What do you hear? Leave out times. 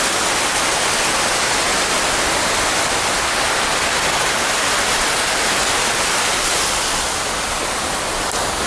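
Small shore-break waves breaking and washing up the sand at the waterline: a steady rushing hiss of surf.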